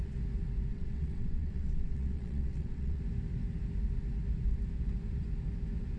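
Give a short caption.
Steady rumble heard from inside a jet airliner's cabin while it taxis, with the engines running at low power and a constant hum over the rumble.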